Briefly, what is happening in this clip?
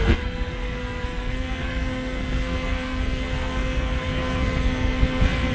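Onboard sound of a radio-controlled SeaDart model seaplane in flight.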